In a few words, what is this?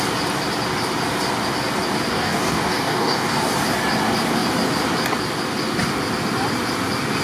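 forest ambience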